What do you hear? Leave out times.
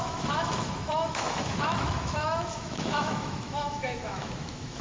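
Several people's voices calling out and talking in a large gymnasium.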